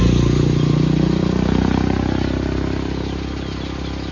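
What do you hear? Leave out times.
Road vehicles passing.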